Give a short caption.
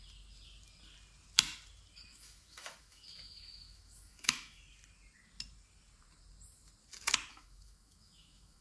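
Bonsai pruning shears snipping through premna branches.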